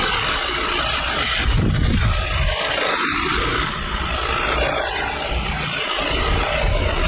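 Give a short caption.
Cordless Stihl hedge trimmer running steadily, its reciprocating blades cutting through the top of a conifer hedge.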